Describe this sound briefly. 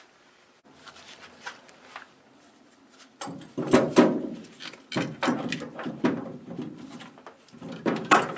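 Hand cleaning the side of a Ford Model A engine block.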